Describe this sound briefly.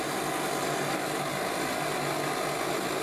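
Pre-war Hähnel No. 43 gasoline blowtorch burning, a steady rushing flame noise as it heats a soldering iron red-hot.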